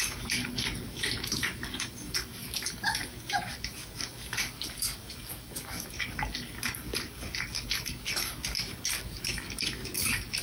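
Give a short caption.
Litter of four-week-old Old English Sheepdog puppies eating a snack out of a muffin tin.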